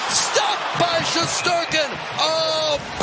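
Excited play-by-play commentary of an ice hockey game, with one long drawn-out call about two and a half seconds in, over a steady arena din and a few sharp knocks.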